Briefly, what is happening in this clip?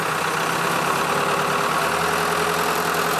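Diesel engine of a mobile crane running steadily as it hoists and positions a ship's rudder.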